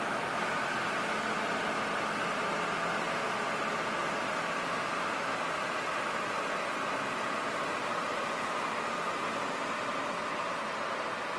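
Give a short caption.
Porsche 718 Boxster S running with its rear wheel spinning on a chassis dynamometer's rollers: a steady whine that slowly drops in pitch and fades a little, with no revving.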